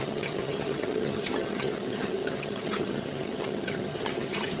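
A person chewing pizza, with small scattered wet clicks over faint room tone with a low steady hum.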